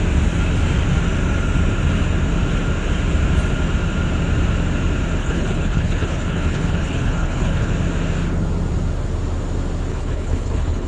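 NYC subway train running on elevated track, heard from inside the front car: a steady rumble and hum with a faint whine. The hiss and part of the hum drop away about three-quarters of the way through.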